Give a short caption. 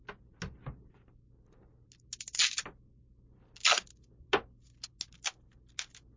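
Irregular clicks and knocks of a laptop and its power cable being handled and plugged in.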